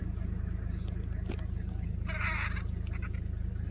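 Vehicle engine idling steadily with a low, even hum. About halfway in there is a short harsh squawk, typical of vultures squabbling over a carcass.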